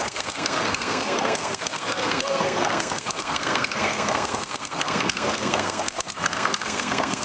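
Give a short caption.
Moll Vantage 720 folder-gluer running in production, feeding and folding large 34-inch crash-lock box blanks. It makes a loud, steady mechanical clatter: a dense stream of clicks and rattles from belts, carriers and cardboard, over a thin steady whine and a low hum.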